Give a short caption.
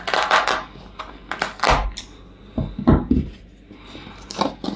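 Glued upper of a Onemix running shoe being torn away from its foam midsole by hand: irregular ripping and tearing, some rips louder and longer than others, with a couple of dull knocks from handling the shoe.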